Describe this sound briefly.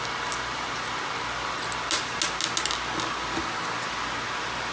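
Loose Lego plastic pieces clicking and clattering against each other and the tabletop as a hand picks through them. The sharp clicks come in short clusters.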